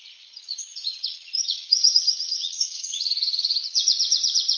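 Birdsong from several birds at once, overlapping chirps and fast trills, faint at first and louder from about a second in.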